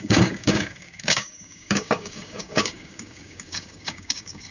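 Irregular sharp metallic clinks and taps of a spark plug wrench working the spark plug out of a Husqvarna 240 chainsaw's cylinder.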